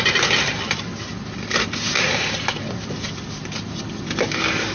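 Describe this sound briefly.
A small kitchen knife chopping a red bell pepper on a paper plate.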